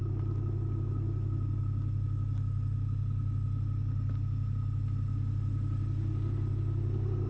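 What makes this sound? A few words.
drone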